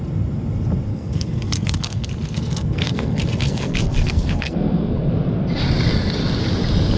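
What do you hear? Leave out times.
Crackling and clicks of food packaging being handled.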